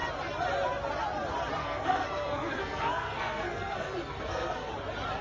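A crowd of many people talking at once, a steady hubbub of overlapping voices with no one voice standing out.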